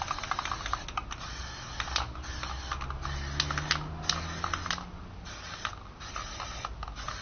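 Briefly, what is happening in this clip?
Aerosol spray can hissing as matte black paint is sprayed onto a car wheel rim, in long bursts with many short breaks between them.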